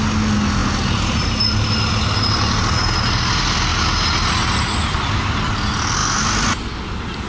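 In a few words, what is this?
bus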